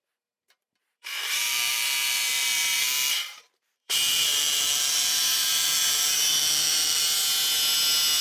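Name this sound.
jigsaw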